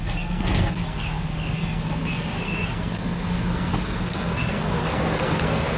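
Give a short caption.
Car engine idling, heard from inside the cabin: a steady low hum.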